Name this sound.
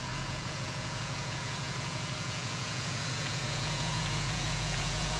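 pickup truck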